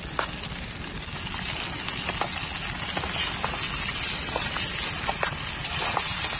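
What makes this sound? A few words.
cooking pan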